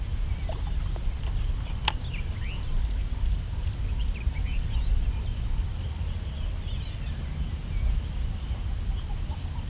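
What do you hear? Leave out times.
Outdoor ambience at the water.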